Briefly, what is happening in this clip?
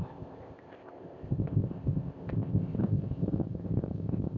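Wind buffeting the phone's microphone at sea: a loud, low, gusting noise that swells and dips.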